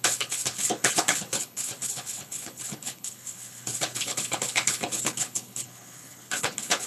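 A deck of oracle cards shuffled by hand: a quick run of light card flicks and slaps, stopping briefly twice before picking up again.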